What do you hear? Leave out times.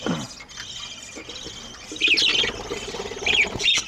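A flock of budgerigars chirping and chattering in short, sharp high calls scattered throughout.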